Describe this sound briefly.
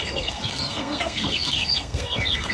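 Backyard chickens with young chicks.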